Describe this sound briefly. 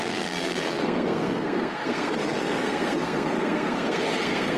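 Paramotor's two-stroke engine and propeller running at high power as it climbs out just after takeoff, a steady loud buzzing note.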